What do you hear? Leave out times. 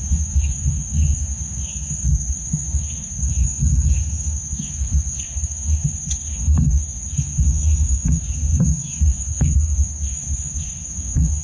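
Insects calling in woodland: a steady high-pitched trill.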